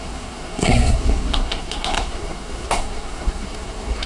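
Computer keyboard typing: a few scattered, quiet keystrokes, the heaviest about a second in and another sharp one near the end.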